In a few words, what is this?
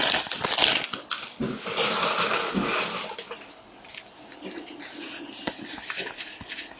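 card pack wrapper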